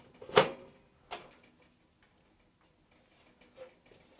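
Sheet-metal back panel of a gas range's control console knocking and clicking as it is pushed down and slid into place. A sharp knock comes about half a second in, a lighter one about a second later, and faint taps near the end.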